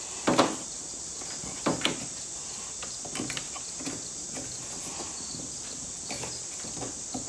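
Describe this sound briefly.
Scattered light knocks and clicks of hands fitting and adjusting a Humminbird fish finder on its plastic gimbal and RAM mount, over a steady faint high hiss.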